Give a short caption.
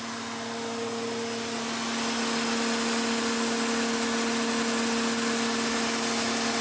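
Spindle motor of a Weinig Unimat 1000 four-sided moulder starting.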